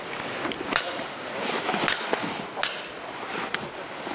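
Three sharp knocks, about a second apart, as a plastic inertia bullet puller is struck down against a log to free the bullet from a heavily crimped pistol cartridge, which takes repeated blows.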